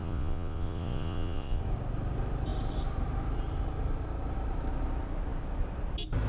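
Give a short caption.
Wind rush and road noise of a motorcycle ride on a helmet-mounted microphone, with vehicle horns honking in the traffic several times.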